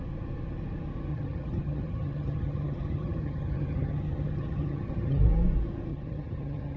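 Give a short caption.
A car driving on the road, giving a steady low rumble.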